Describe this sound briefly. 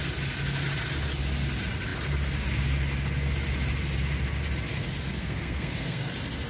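Car wash water jets and foam spraying over a car's windshield and body, heard from inside the cabin as a steady hiss over a low, steady hum.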